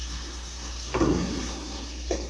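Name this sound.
wooden spoon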